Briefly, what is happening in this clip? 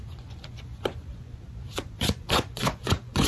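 Tarot cards being shuffled by hand.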